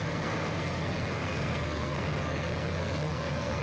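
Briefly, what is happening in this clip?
Wheel loader's diesel engine running steadily with a low hum as the machine drives and works on the dirt road.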